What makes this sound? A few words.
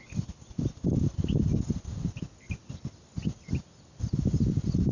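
handling noise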